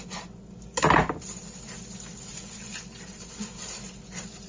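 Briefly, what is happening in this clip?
Knife knocking and clattering on a cutting board as raw rib meat is cut up.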